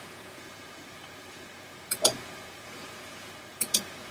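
Clicks of a wireless computer mouse in near silence: a quick double click about two seconds in and another near the end.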